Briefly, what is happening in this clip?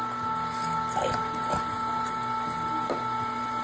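Electric meat grinder motor running with a steady whine while ground venison is pushed out of its stuffing tube into a freezer bag, with scattered light clicks.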